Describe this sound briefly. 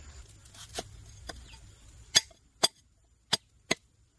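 A blade chopping on wood.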